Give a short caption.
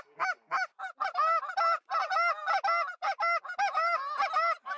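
Goose calling.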